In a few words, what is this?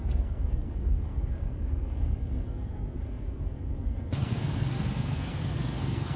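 traffic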